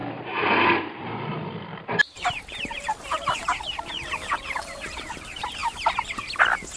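A tiger's two loud, throaty growls, then, from about two seconds in, a brood of chicks peeping rapidly in short falling peeps, which stop abruptly near the end.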